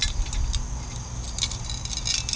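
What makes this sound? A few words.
angle grinder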